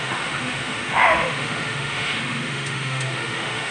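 Pot of fish and pork soup bubbling at a steady boil, with one brief, louder sound a little over a second in.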